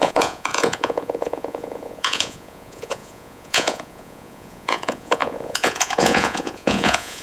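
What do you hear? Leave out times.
Cosmetic bottles and tubes being set down into clear acrylic organiser cases: irregular knocks and clatters of plastic on acrylic.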